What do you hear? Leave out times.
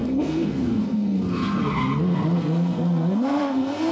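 Porsche 997 GT3 rally car's flat-six engine at racing revs.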